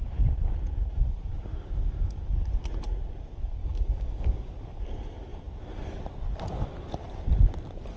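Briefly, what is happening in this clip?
Handling and rustling noises: scattered clicks and soft rustles.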